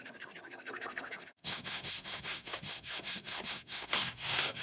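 A bare hacksaw blade, held by hand with no frame, sawing a slot into a small wooden block clamped in a bench vise. Quick back-and-forth strokes, fainter at first, then after a brief break loud and fast at about five strokes a second.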